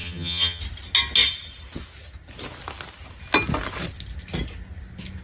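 Small metal hardware clinking and rattling as it is handled, with two sharp clinks about a second in, a knock a little past halfway, and lighter scattered clicks around them.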